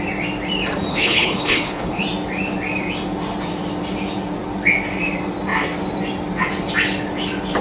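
Pet budgerigar talking: a scattered run of short chirps, quick warbles and clicks.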